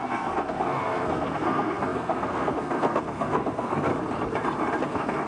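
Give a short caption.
Steam traction engine running as it drives slowly past: a busy, fast clatter of knocks from its moving parts over a steady hiss of steam.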